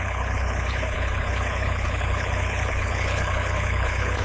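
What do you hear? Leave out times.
Four-wheel-drive diesel tractor running steadily under load as it pulls a plough cutting a furrow through the field border, growing slightly louder as it approaches.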